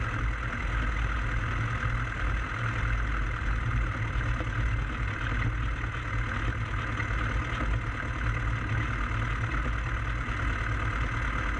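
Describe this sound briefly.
Engine of a Pou-du-Ciel (Flying Flea) light aircraft running steadily at a constant speed, loud and close on the airframe-mounted camera.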